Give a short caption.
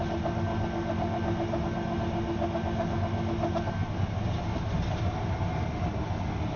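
Detroit Diesel 6V92TA two-stroke V6 diesel of a 1985 GMC RTS transit bus running steadily.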